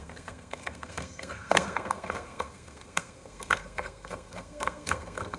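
Irregular small clicks and taps of a screwdriver's Torx bit and bit holder working T27 screws out of a Stihl string trimmer's plastic case, with a child's voice briefly in the background about two seconds in.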